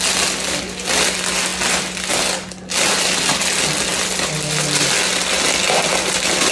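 Clear plastic poly bag crinkling as it is handled and pulled open, with a brief pause about three seconds in and one sharp crackle near the end.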